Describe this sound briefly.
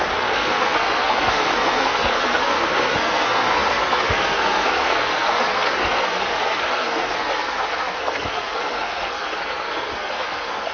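Running, splashing water of a pool water feature, streams spilling from a raised wall into the pool.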